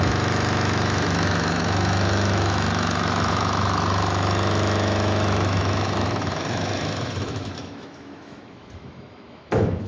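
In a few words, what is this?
pickaxe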